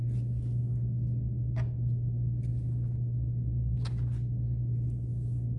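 Hairbrush strokes through long hair, several soft swishes, over a steady low hum, with a few sharp clicks, about two seconds apart.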